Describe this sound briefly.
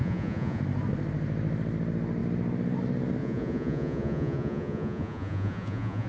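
A motor vehicle's engine runs past.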